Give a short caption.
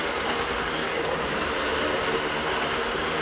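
A rider circling the vertical wooden wall of a Wall of Death drome, wheels rumbling steadily and loudly over the planks with the drome resounding.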